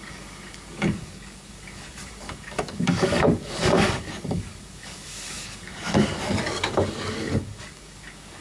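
Wooden knocks and rubbing in two short clusters, the loudest knock about three and a half seconds in; no organ notes sound.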